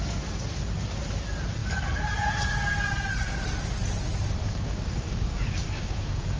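A rooster crows once, a long drawn-out call about one and a half seconds in, over a steady low rumble.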